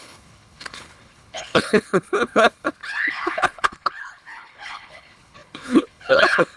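People laughing and shrieking in short choppy bursts, in two clusters separated by a quieter gap.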